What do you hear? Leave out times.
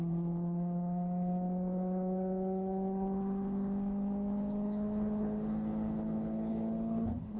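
VW Lupo GTI rally car's four-cylinder engine heard from inside the cabin, pulling under load with its note climbing slowly.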